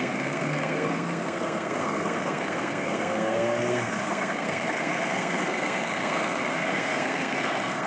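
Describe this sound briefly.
A stream of vintage motorcycles and mopeds riding past one after another, a steady mix of many small engines running.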